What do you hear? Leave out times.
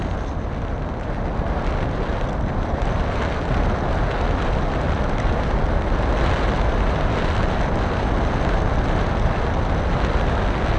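Steady, rushing wind buffeting on the onboard camera microphone of a model aircraft in flight, a low rumbling noise with no breaks.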